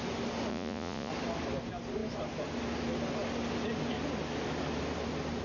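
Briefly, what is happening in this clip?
Tour boat's engine running steadily with a low hum, under the rush of wind and water.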